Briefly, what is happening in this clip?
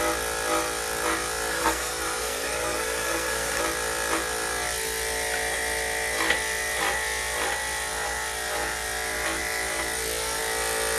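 Electric dog grooming clippers running with a steady buzz, the tone shifting as the blade works through the dog's coat.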